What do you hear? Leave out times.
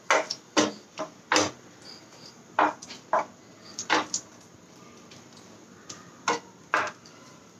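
Whole green chillies frying in a little hot oil in a nonstick pan, giving about fifteen sharp pops and cracks at irregular intervals, some in quick pairs. The chillies are bursting and spitting in the oil.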